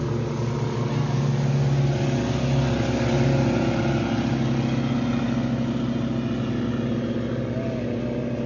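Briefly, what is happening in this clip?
Engines of a fiberglass water-jet boat running at speed as it passes, with a steady engine note over the rush of water.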